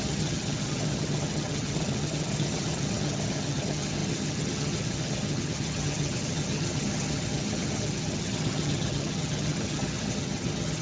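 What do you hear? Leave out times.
Boeing B-17 Flying Fortress's Wright R-1820 Cyclone nine-cylinder radial engines idling steadily on the ground after start-up, with the propellers turning.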